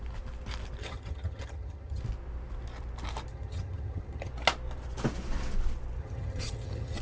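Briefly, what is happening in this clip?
Trading-card packaging handled and torn open in scattered bursts of tearing and crinkling.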